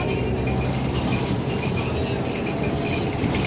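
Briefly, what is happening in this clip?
Interior of a Scania L94UB single-deck bus on the move: steady diesel engine hum with road noise and fittings rattling.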